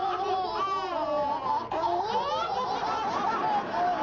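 Baby quadruplets laughing together, several high-pitched infant laughs overlapping without a break.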